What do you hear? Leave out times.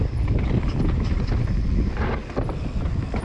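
Mountain bike riding fast down a rough dirt and rock trail: tyres crunching over gravel and stones, the bike rattling and knocking over the bumps, under steady wind rush on the microphone.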